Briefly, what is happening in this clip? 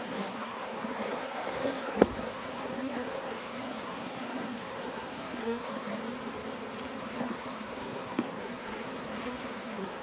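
A mass of honeybees buzzing in a steady hum around an opened colony as its comb is handled.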